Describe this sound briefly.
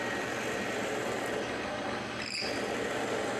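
Shopsmith drill press running steadily, its bit boring a hole into wood held in a tilted guide.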